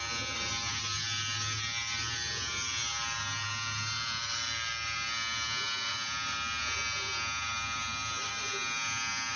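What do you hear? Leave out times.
Nova electric trimmer buzzing steadily as it cuts beard and hair.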